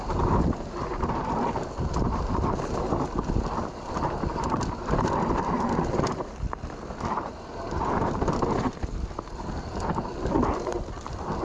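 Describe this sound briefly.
Mountain bike descending a dusty dirt trail at speed: tyres rumbling over dirt and roots, with constant irregular knocks and rattles from the bike over bumps, and wind buffeting the helmet or bike-mounted action camera.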